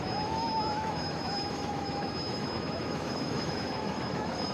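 Turbine utility helicopter running on the ground with its two-blade rotor turning: a steady high whine over a dense rushing noise, with a wavering squeal-like tone during the first two seconds.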